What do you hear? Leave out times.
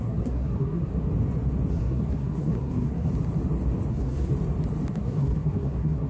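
Steady rumble of a Taiwan Railways passenger train running at speed, heard from inside the carriage: wheels on the rails and running gear under the floor.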